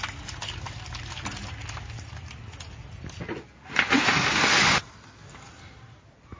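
Thick potato curry being poured from a metal cooking pot into a steel bowl, with liquid splashing and clinks of metal on metal. About three and a half seconds in, a loud, even hiss lasts about a second and cuts off sharply.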